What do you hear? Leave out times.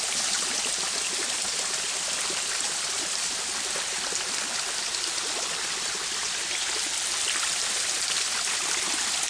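Shallow stream running over pebbles.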